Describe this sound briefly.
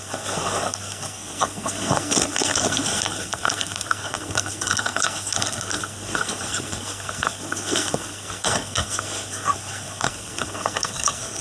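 Hands handling a small plastic RC truck, the Maverick Atom 1/18: irregular clicks, taps and rustles of plastic as the body shell is taken off and the chassis wiring is handled.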